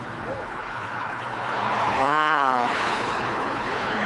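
Steady background noise with one short vocal sound from a person about halfway through, its pitch rising and then falling.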